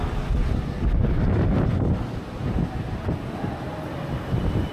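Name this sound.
traffic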